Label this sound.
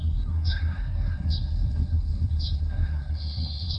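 bird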